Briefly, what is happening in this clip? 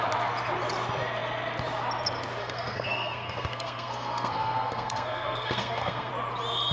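Volleyball game ambience: several people talking at once, with short high squeaks of sneakers on the court and scattered knocks of balls, over a steady low hum.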